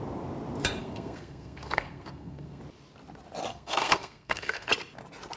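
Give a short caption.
Bicycle frame, fork and headset parts being handled, fitted and set down on a workbench: scattered metallic clinks, knocks and light rattles at irregular intervals, with softer handling noise between them.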